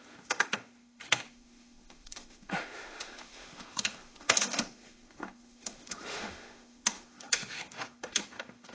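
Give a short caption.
Irregular clicks, knocks and clatter of hand tools and plastic and metal engine-bay parts being handled, with no steady rhythm, over a faint steady hum.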